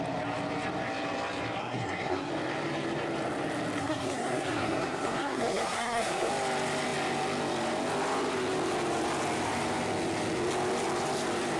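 Winged dirt-track sprint car's V8 engine running at speed on the oval, its pitch rising and falling in waves as it goes round.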